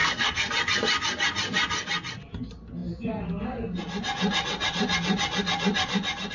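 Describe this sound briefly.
Mini hacksaw cutting through a toilet closet bolt at the toilet base, in quick back-and-forth strokes.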